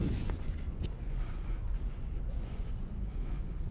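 Wind buffeting the microphone: a steady, loud low rumble, with a couple of faint clicks about half a second and a second in.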